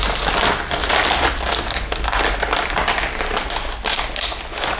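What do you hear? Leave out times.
Plastic postal mailer bag crinkling and rustling as hands grip and pull at it to open it, with scattered sharper crackles.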